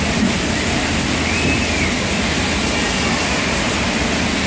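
Heavy rain pouring down with a steady hiss, splashing on the parked cars and the wet tarmac. There is a single short knock about half a second in.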